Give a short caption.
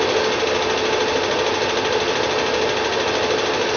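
Cine film projector running.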